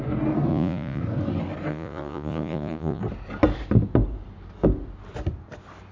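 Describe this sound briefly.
Milwaukee cordless nailer firing nails through wood strips into a plywood panel.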